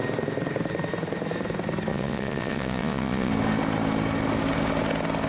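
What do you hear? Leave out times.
Bell 412 helicopter flying overhead, the pitch of its rotor and turbines sliding down and back up as it manoeuvres.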